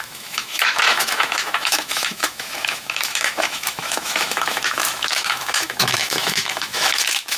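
A foil-lined resealable plastic pouch crinkling and crackling in the hands as a stack of cards is slid back into it.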